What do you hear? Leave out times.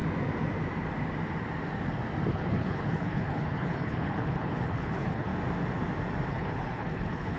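Road noise of a moving car heard from inside the cabin.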